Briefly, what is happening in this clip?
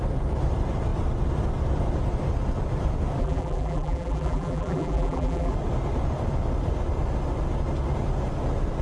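Inside a semi truck's cab at highway speed, a steady low diesel engine and road drone.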